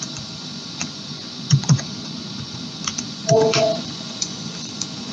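A few quiet computer clicks and keystrokes, scattered and irregular, over faint room tone, with a brief faint hum about three and a half seconds in.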